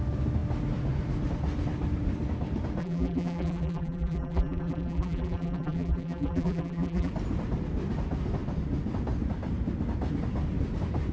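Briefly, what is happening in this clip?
Loaded freight wagons rolling past at speed, their steel wheels clattering over the rail joints in a rapid, continuous clickety-clack over a low rumble.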